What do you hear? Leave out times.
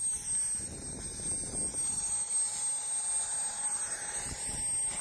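Small model jet turbine engine running at idle after landing, a steady high whine with a fainter lower tone, over an uneven low rumble.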